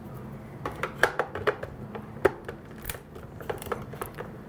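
Screwdriver working a small screw out of a portable radio's plastic case: a run of irregular sharp clicks and scrapes, starting about a second in.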